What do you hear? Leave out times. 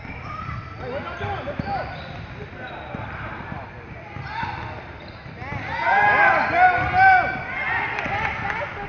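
Basketball play on a hardwood gym floor: sneakers squeaking in short clusters as players run and cut, over a basketball being dribbled.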